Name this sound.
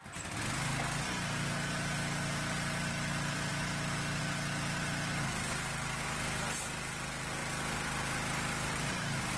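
pressure washer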